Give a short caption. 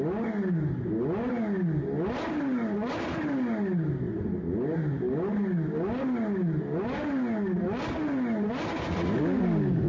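Kawasaki Z H2's supercharged inline-four revved repeatedly at a standstill through a GP Moto slip-on exhaust.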